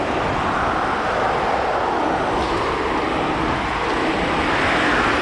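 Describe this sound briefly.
Steady road traffic noise with cars passing now and then, mixed with wind rush on the microphone of a camera riding on a moving bicycle.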